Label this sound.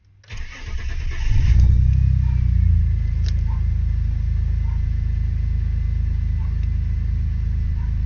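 car engine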